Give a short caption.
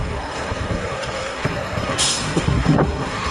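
Autocar ACX garbage truck with a New Way Roto PAC automated side-loader body running, with sharp knocks as its arm grabs and empties curbside carts. Later comes a loud hiss of the air brakes and the truck pulling away.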